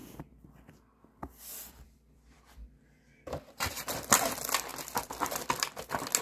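Plastic dog-treat bag crinkling and rustling as it is handled, beginning about three seconds in after a few soft rustles.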